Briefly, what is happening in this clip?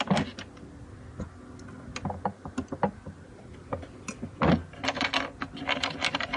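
Small copper coins being worked in between the coils of a Mercedes R107 SL door-check spring, making irregular small metallic clicks and clinks as coins meet the steel coils and each other.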